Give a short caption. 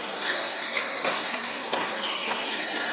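Badminton rally.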